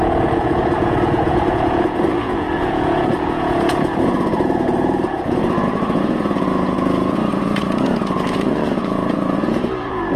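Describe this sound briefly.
Enduro dirt bike engine heard close up from the bike itself.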